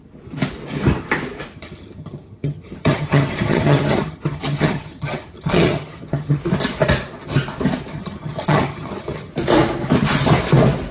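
Cardboard boxes rubbing and scraping against each other as an inner box is worked loose and pulled up out of a shipping carton: a run of irregular rustles, scrapes and short squeaks, loudest about five and a half and ten and a half seconds in.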